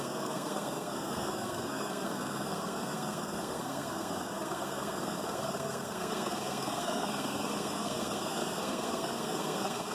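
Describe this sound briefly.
Helicopter hovering, its rotor and engine running steadily, over the continuous rush of floodwater pouring through a rocky canyon.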